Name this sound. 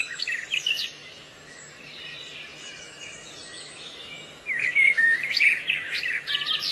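songbird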